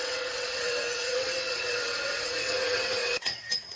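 Angle grinder cutting through flat steel bar: a steady high motor whine over the hiss of the disc grinding metal. It breaks off abruptly about three and a half seconds in, followed by a few short, quieter sounds.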